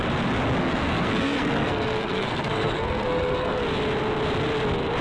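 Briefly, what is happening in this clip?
Electric motor and propeller of an FPV fixed-wing model plane, heard loud through the onboard microphone over rushing air: a buzzing whine whose pitch wanders up and down as the throttle changes.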